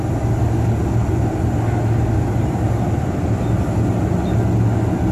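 CC206 diesel-electric locomotive standing and idling, a steady low engine hum with a noisy rumble over it.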